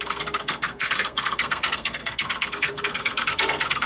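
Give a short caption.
Keys of a FILCO Majestouch 2SS Edition full-size mechanical keyboard being pressed one after another in a rapid, steady run of clicks. The keys are pressed down to reseat keycaps that came loose in shipping.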